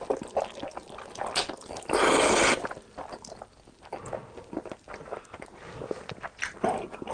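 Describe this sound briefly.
Close-miked eating of black bean noodles: about half a dozen loud, long slurps spread through, with wet chewing and smacking clicks in between.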